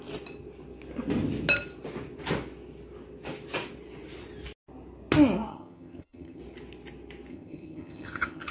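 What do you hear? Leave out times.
Scattered light taps and knocks as an egg and dishes are handled on a table.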